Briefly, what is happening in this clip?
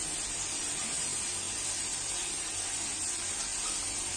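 A steady, even hiss with no distinct events; the ladled broth makes no separately audible splash.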